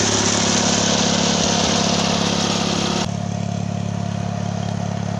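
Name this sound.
tractor engine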